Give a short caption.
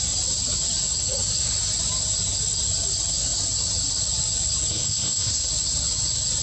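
Steady chorus of insects: a continuous high-pitched shrill with a fast pulsing buzz just below it, over a low rumble.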